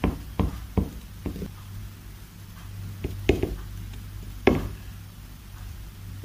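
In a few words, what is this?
pencil tapping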